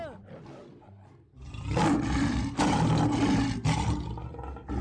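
A tiger roaring, loud and rough, in several long surges from about one and a half seconds in. It follows a short tone that slides down in pitch at the start.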